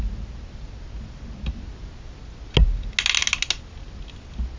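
Hard plastic 3D-printed doll parts and a metal clamp being handled and set down: a few faint clicks, one sharp knock about two and a half seconds in, then a quick rattle of clicks lasting about half a second.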